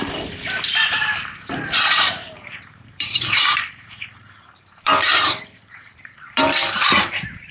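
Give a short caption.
Metal ladle scraping and stirring thick turkey curry in an iron kadai.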